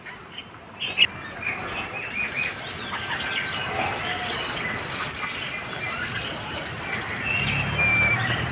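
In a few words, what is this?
birds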